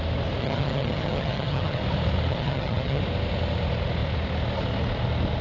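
Tractor's diesel engine running steadily as it pulls a reversible plough through stubble.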